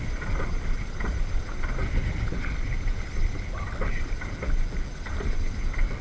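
Water running along a rowed drift boat on a river, with scattered light ticks and a low wind rumble on the microphone; the sound cuts off suddenly near the end.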